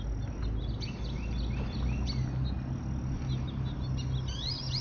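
Small birds chirping in short repeated calls, busiest near the end, over a steady low rumble and a faint, steady high-pitched insect-like tone.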